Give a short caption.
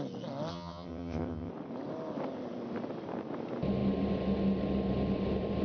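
Off-road race buggies' engines running hard, their pitch rising and falling again and again as they accelerate and lift off through the course.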